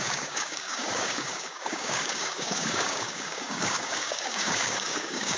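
Shallow river water running and splashing, with many small uneven splashes.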